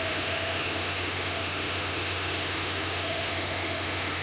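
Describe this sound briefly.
Handheld electric blower running steadily: a constant rush of air with a faint steady whine.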